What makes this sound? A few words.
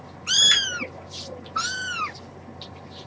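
kitten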